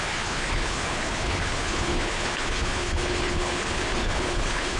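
Steady outdoor background hiss, with a faint steady hum underneath.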